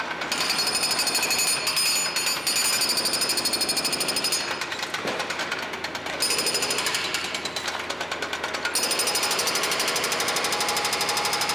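Hydraulic breaker on a compact excavator hammering through a concrete floor: a rapid, steady train of blows that eases off a couple of times midway.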